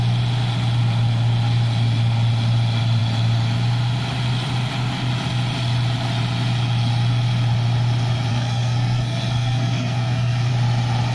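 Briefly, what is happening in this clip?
Combine harvesters working in a rice paddy: their diesel engines give a steady drone with a strong low hum, under an even mechanical noise.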